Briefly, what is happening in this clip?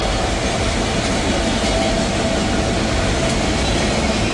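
Steady rumble of a freight train's autorack cars rolling past, with steel wheels clattering on the rail and now and then a faint high wheel squeal.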